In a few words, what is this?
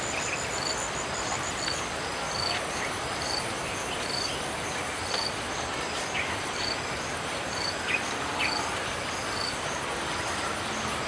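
insect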